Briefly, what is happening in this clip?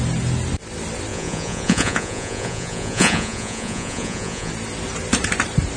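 Sharp, short clicks and taps of hard plastic from a motorcycle helmet's visor and shell being handled, about seven in all, spaced irregularly with some in quick pairs.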